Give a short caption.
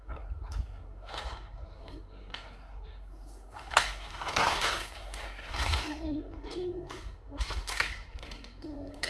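Small plastic toy pieces and a plastic toy case clicking and clattering as they are handled and set down on a table.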